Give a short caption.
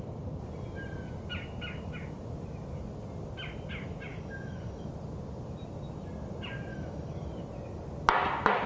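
Birds giving short, repeated calls in quick clusters throughout.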